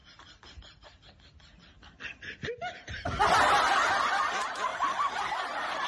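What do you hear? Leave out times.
Snickering laughter in quick short bursts.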